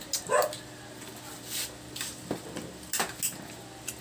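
Metal spoons and forks clinking and scraping on stainless-steel divided plates during a meal, a handful of separate short clinks.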